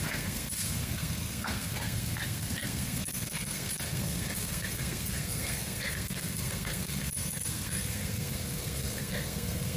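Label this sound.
dog claws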